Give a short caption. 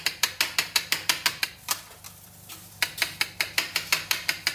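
Kitchen knife rapidly chopping canned pineapple and fruit cocktail on a granite countertop.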